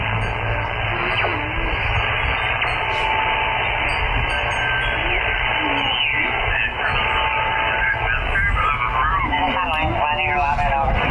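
ICOM IC-7300 HF transceiver receiving on its speaker while the tuning knob is turned up through the 20-metre band: a steady hiss of band noise in a narrow, thin-sounding passband. A short steady whistle comes twice, and snatches of single-sideband voices come in garbled and partly off-tune near the middle and again toward the end.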